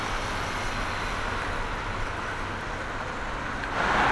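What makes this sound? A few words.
traffic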